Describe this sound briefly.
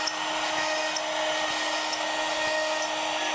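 CNC router's electric spindle running at speed, a steady high whine, with the bit cutting slot pockets into the spoilboard.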